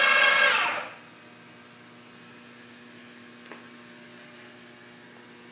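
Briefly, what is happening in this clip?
Electric drive of a Pratt & Whitney deep-hole drilling machine running with a whine.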